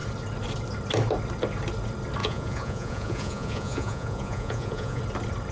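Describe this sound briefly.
SDRAM memory modules being handled and pushed into a motherboard's DIMM slots.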